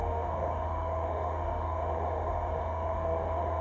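Steady, even machine hum inside a truck cab, with a low drone and a fainter steady tone above it.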